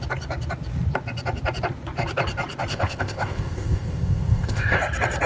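A paper lottery scratch ticket being scratched in quick short strokes, several a second. The strokes thin out in the middle and pick up again near the end.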